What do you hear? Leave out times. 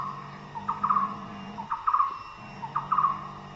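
Tropical forest ambience.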